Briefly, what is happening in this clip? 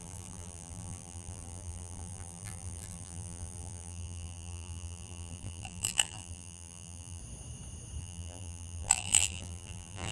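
Evening chorus of crickets: steady high-pitched trilling on several pitches at once.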